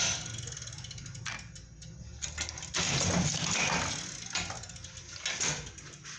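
Cashew-nut cutting machine running, its mechanism clicking and rattling as it cuts the nuts, louder for a couple of seconds starting about three seconds in.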